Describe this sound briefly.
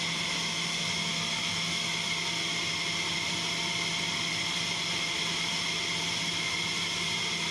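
F-16 fighter's jet engine running steadily on the ground with a high whine over a low hum.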